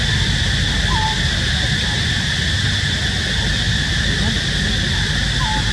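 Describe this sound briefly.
Outdoor ambience: a steady, high-pitched insect drone.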